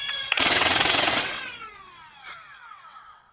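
Lepus full-auto flywheel foam-dart blaster: its flywheel motors spool up with a rising whine, then the pusher fires darts in a rapid full-auto burst of about a second, emptying the magazine. The flywheels then spin down with a falling whine. The newly rewired MOSFET setup is working.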